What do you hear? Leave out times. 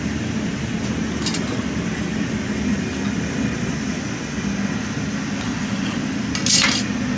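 Steady mechanical drone in a sand-casting workshop, with about three light metallic clinks from the metal moulding flasks as sand is packed into one.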